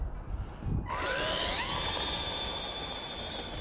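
Brushed electric motor of a Tamiya M05 RC car whining as it accelerates: the pitch rises from about a second in, then holds steady at full throttle. The owner suspects something in the drive is slipping, holding it to about 34 mph.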